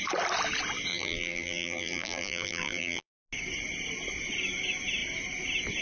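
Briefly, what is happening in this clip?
Night insect chorus, a steady high chirring with a fast repeating pulse.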